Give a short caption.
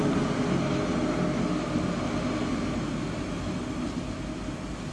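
Vintage electric tram passing close by on street track.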